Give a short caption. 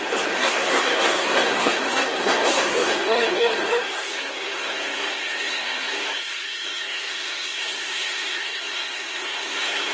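Freight cars of a long mixed manifest train rolling past close by.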